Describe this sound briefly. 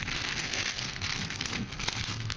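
A low-density polyethylene plastic bag crinkling and crackling as it is handled right up against the microphone, a dense continuous run of sharp crackles.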